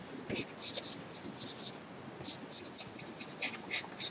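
Colored pencil drawing a long line on a sheet of paper: faint, quick scratchy strokes in two runs with a short pause between them.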